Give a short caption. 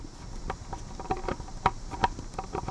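Screwdriver clicking and scraping on the screw terminals of a solar charge controller as wires are fastened in.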